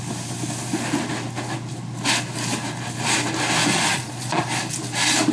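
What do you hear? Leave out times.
Cardboard box and foam packing rubbing and scraping as a laptop is worked out of its box.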